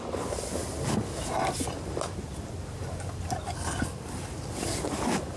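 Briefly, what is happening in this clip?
Axe splitting firewood rounds on a chopping block.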